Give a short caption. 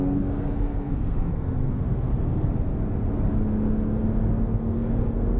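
Porsche 991 Carrera S's 3.8-litre flat-six under hard acceleration on track. Its note climbs through the revs and breaks off briefly at each upshift, several times.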